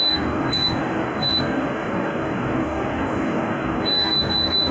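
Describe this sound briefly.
Touch-button control panel of a 2200 W bathroom space heater beeping at each button press: short, high beeps of one pitch in three quick runs.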